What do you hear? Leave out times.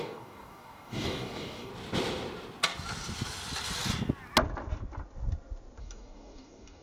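Stunt scooter wheels rolling on concrete, with several sharp clacks and knocks of the deck and wheels striking the ground.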